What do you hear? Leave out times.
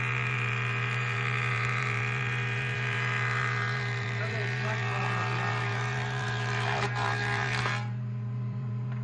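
1951 Delta 13x5 planer with its original motor humming steadily.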